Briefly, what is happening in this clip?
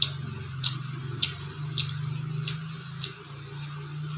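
Close-up chewing of fried chicken.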